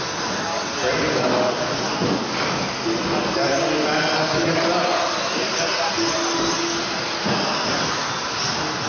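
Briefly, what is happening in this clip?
Electric 1/10-scale RC buggies with 17.5-turn brushless motors racing on a carpet track. The motor and gear whine rises and falls with throttle as the cars pass, and a held tone cuts in and out several times.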